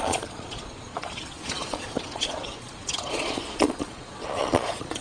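Close-up eating sounds of noodles: soft slurping, chewing and wet mouth noises, with a few short clicks scattered through.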